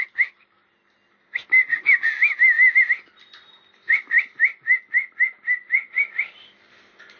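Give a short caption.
Clear high whistling.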